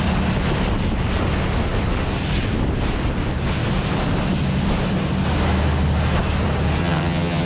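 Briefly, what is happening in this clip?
Saen Saep canal boat under way: the engine's steady low drone under the rush of water and wind buffeting the microphone.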